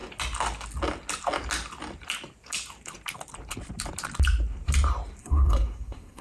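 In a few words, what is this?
chewing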